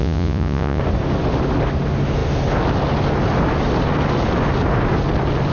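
Suzuki outboard motor running steadily with a low drone as the inflatable boat cruises, mixed with heavy wind noise on the microphone.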